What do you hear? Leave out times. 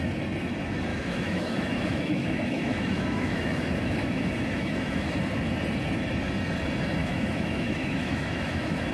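Freight train of covered hopper cars rolling past at close range.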